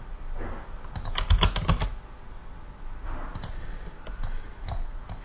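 Computer keyboard keystrokes: a quick run of several presses about one and a half seconds in, then scattered single clicks later on.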